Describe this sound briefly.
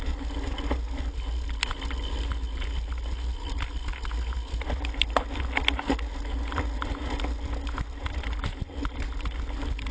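Wind buffeting a helmet-mounted camera microphone on a cyclocross bike ridden fast over wet grass and mud, a steady low rumble broken by scattered knocks and rattles from the bike over bumps.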